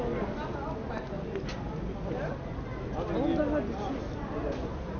samstag, markttag, ein ort der gerüchte, die sich unter dem dach sammeln.
Hamburg, Germany, 1 November 2009, ~11:00